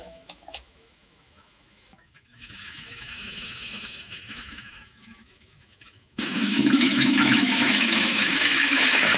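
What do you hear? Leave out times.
Hands scrubbing and rinsing bael fruits in a steel bowl of water, with irregular splashing and sloshing.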